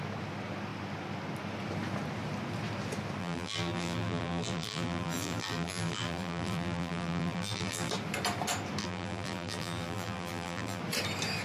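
Scattered short metallic clinks and knocks as a stand mixer's metal paddle and stainless-steel bowl are handled and scraped, over a steady low hum.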